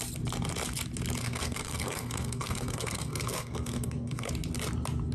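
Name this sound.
card pack wrapper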